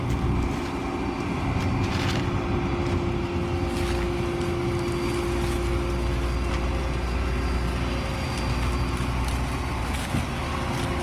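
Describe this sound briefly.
Heavy farm machinery, a combine harvester and a tractor, running steadily with a low diesel rumble and a steady drone, with scattered clicks and knocks.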